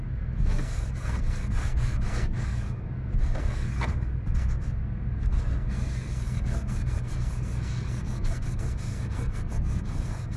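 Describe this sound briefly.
A cloth rubbing and scrubbing the sheet-metal housing of a rooftop RV air conditioner in quick repeated strokes, in two spells with a pause between, over a steady low hum.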